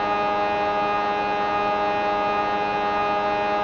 Sound effects > Other mechanisms, engines, machines
BPSN-5U2 head end power unit sound (+cabin vent low)
The distinctive hum heard from stopped 81-717 subway trains on the Moscow Metro (and other Soviet subway systems). It is produced from the BPSN-5U2 "auxilliary power supply unit", which is a static inverter that converts 750V DC from the third rail into 80V DC for the control systems and 230 V AC 50Hz for the interior lights. The hum is produced by the secondary converter inside the BPSN block, which produces alternating current (the primary converter is just a DC transformer and doesn't produce much noise). The sound of the cabin ventilator on low power can be heard. Not a recording.